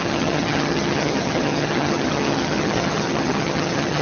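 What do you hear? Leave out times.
Heavy rain pouring steadily onto a flooded street, a constant hiss of drops splashing into standing water.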